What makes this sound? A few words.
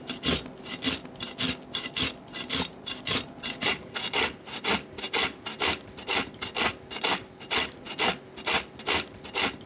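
fish scaling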